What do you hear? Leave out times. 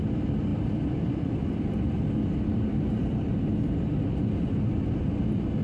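Airliner cabin noise heard from a window seat on the approach: a loud, steady rumble of engines and airflow with a constant low hum.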